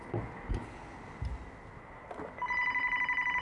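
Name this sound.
telephone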